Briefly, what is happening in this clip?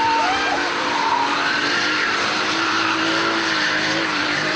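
BMW M3 E46's straight-six engine held at high revs while drifting, the revs wavering up and down, with tyres squealing and skidding throughout.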